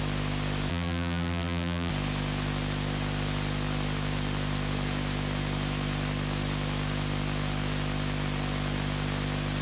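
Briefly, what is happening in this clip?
Steady hiss with a low, even hum under it and nothing else happening: the recording's background noise.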